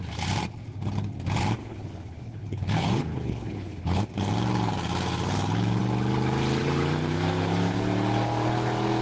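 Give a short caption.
Cammed 383 small-block Chevy V8 in a mud truck, blipped up and down a few times.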